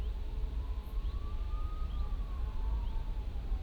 (binaural recording) recorded at the river bank of Warta river. calm, quiet summer day. hum of the trees. birds circling over the water. chainsaw works on the other side of the river. ambulance horn pulsing through the whole recording. (roland r-07 + luhd PM-01bins)